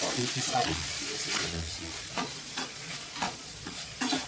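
Pork intestine curry sizzling in a pan while a slotted metal spatula stirs and tosses it, scraping and clacking against the pan every half second or so.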